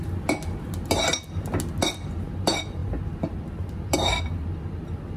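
Steel spoon scraping and clinking against a stainless steel pan while stirring dry grated coconut roasting in a little oil. About six strokes in the first four and a half seconds, then quieter.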